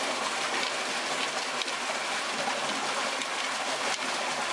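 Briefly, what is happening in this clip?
Water rushing and splashing steadily as it pours down into a flood-control catch basin.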